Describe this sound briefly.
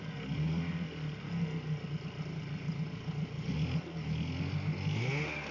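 Evinrude 6 hp two-stroke outboard motor running in a test barrel of water.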